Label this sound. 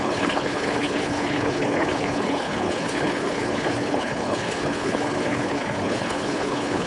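boiling broth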